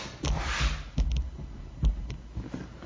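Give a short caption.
Handling noise from a phone camera being carried and set down: soft rustles.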